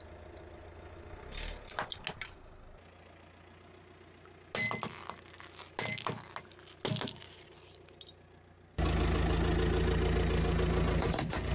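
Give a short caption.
Car tyre crushing plastic toys.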